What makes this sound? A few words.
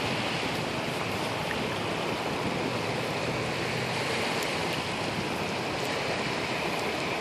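surf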